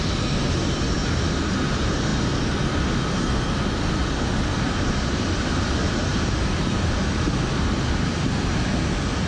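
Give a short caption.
Military transport aircraft engines running.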